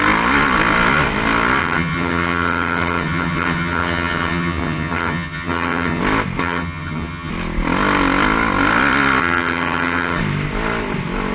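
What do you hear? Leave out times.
Dirt bike engine revving up and backing off again and again under throttle as the bike climbs a muddy trail.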